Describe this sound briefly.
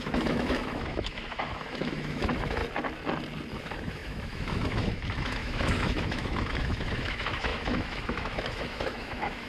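Santa Cruz Megatower enduro mountain bike descending a rocky trail at speed, recorded raw on a bike- or helmet-mounted action camera. Tyres rumble over dirt and stones while the bike rattles and knocks with each hit, in a steady stream of irregular clacks.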